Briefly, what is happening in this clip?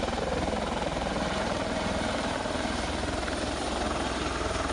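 Eurocopter EC120 Colibri helicopter flying overhead and descending to land, its main rotor and turbine running loud and steady.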